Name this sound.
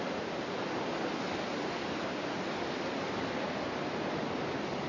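ocean waves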